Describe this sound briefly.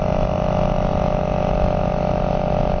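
Air compressor running steadily, pushing air through a coiled hose into a truck's rear air shocks, with a steady whine over a low hum. The air shocks keep losing pressure and are being topped up.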